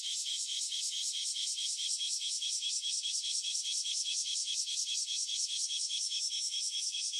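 Japanese cicada (semi) singing: a loud, high, buzzing call that pulses fast and evenly without a break. It is a male's mating call.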